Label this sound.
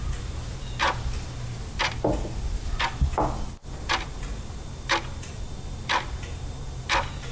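clock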